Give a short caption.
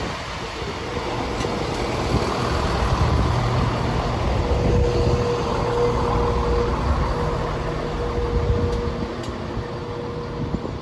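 CrossCountry Class 170 Turbostar diesel multiple unit running through the station, its underfloor diesel engines droning and its wheels clicking over the rail joints.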